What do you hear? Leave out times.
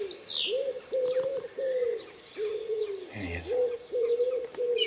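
A nightingale singing in a dawn chorus: varied phrases of rapidly repeated high notes and trills, broken by short pauses.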